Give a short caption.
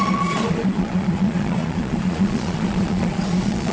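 Hitachi diesel multiple unit running, heard from an open window.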